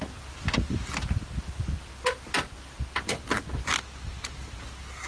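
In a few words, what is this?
wrench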